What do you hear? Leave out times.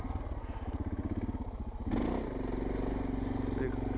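Suzuki DR650's single-cylinder four-stroke engine running under load as the bike climbs a dirt track, its engine speed rising and dipping a few times with the throttle.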